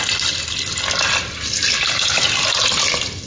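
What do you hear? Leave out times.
Water poured from a plastic pitcher into the stainless steel inner pot of an Instant Pot full of beans and vegetables.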